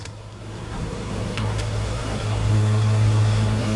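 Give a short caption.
A lawn mower engine running steadily, a low drone that swells and fades slowly as the mower moves about. The drone drops out briefly with a click a few times.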